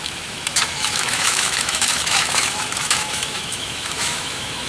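Aluminium foil packets crinkling and scraping on a metal grill grate as they are moved with metal tongs, with scattered sharp clicks and ticks.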